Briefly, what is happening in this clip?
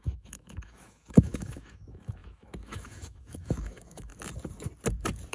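Irregular clicks, knocks and scraping of a short screwdriver and fingers working at screws and plastic parts under a car's dashboard.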